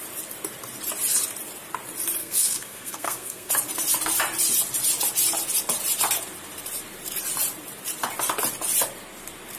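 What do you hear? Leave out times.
A metal spoon stirring thick semolina-and-yogurt idli batter in a steel bowl, with irregular scrapes and clinks of the spoon against the bowl.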